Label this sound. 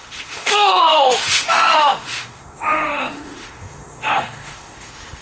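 people shouting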